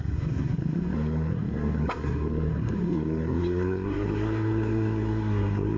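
Honda Click scooter's single-cylinder engine through a JVT V3 adjustable aftermarket exhaust set to its middle setting, pulling under acceleration. The engine note climbs for a few seconds, holds, then drops away near the end, with one sharp click about two seconds in.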